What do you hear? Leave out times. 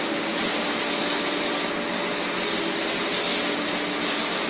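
Steady city street traffic noise, with a constant machine hum running through it.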